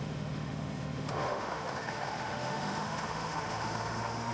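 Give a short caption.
Off-road 4x4 engine running under load in deep snow.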